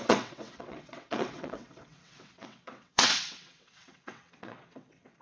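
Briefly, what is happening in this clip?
Packaging wrap on a new ATV being handled and pulled off: a run of rustling and crackling.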